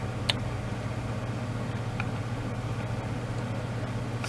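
Steady low hum, with a light click about half a second in and a fainter click about two seconds in.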